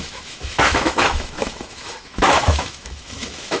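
Two short, sharp handling noises about a second and a half apart, the second the louder, with faint rustling between.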